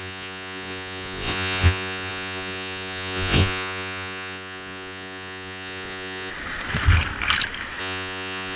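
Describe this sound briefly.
Whitewater rapids rushing steadily, heard from a kayak through an action camera's housing, with a few sharp knocks from paddle strokes and splashes.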